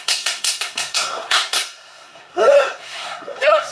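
A rapid run of about ten sharp hand slaps, about six a second, stopping about two seconds in: a man slapping his hands in pain from an extremely hot chili chip. A short pained vocal sound follows, then more voice near the end.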